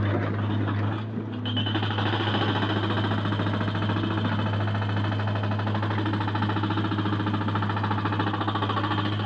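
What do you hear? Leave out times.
Sany excavator working in broken rock: its diesel engine drones steadily while the steel bucket scrapes and crunches through the stone.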